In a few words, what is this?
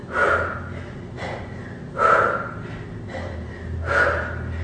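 breathing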